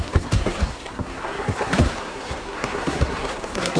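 Sea water splashing and sloshing around an inflatable boat, with irregular thuds as heavy bales are handed aboard, over wind.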